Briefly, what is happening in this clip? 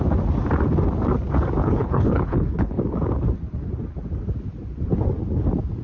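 Wind buffeting the phone's microphone in uneven gusts, a rumbling, rushing noise that rises and falls.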